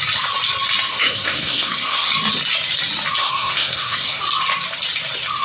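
Small whole potatoes frying in oil in an aluminium kadai, a steady sizzle, with a short faint tone repeating about once a second behind it.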